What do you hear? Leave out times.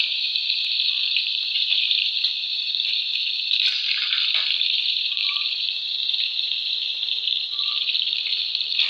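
Pieces of fish frying in hot oil in a pan, a steady sizzle.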